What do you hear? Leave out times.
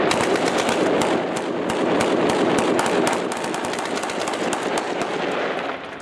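Sustained automatic gunfire from Kalashnikov-type assault rifles and belt-fed machine guns, in long bursts with almost no pause.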